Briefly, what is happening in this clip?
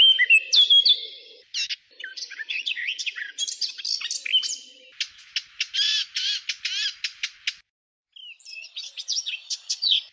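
Eurasian blackcap singing: a long run of fast, high warbled phrases.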